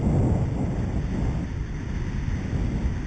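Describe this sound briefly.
Wind buffeting the microphone of a head-mounted action camera during a downhill ski run, with the skis sliding over groomed snow.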